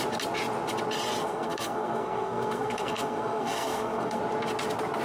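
A spreader scraping and tapping as thickened epoxy is worked into a fillet at the base of a plywood centerboard trunk, with a few sharp clicks and short scraping strokes about one and three and a half seconds in. A steady hum runs underneath.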